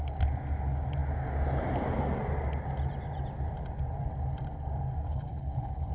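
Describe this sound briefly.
Riding noise from a GoPro on a moving bicycle: wind buffeting the microphone as a steady low rumble, tyres on rough tarmac, and scattered knocks from bumps in the road.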